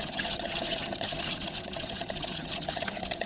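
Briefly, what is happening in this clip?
Steady travel noise from a camera fixed to the handlebars of a vehicle riding a gravel forest track: a constant rattle and rush of tyres on gravel with a steady mid-pitched hum.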